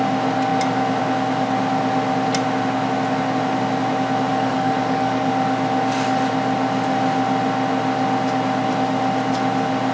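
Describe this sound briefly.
Steady electrical hum with fixed tones, like a fan or small appliance running.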